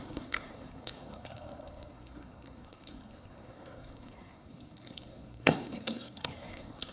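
Soft clicks and drips of broth as food is stirred and lifted in a pot of soup, with a sharper click a little under five and a half seconds in.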